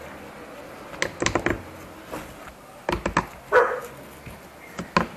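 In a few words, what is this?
dog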